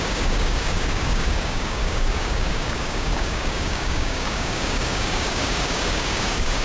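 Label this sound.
wind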